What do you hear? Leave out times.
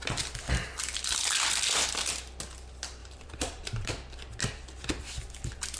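Plastic wrapper of a Prizm basketball card pack crinkling and tearing as it is opened, with cards clicking and sliding against each other between the hands.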